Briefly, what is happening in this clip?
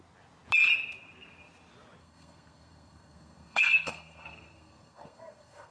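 Metal baseball bat hitting pitched balls in batting practice.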